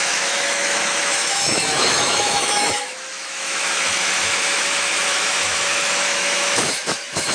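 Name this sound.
angle grinder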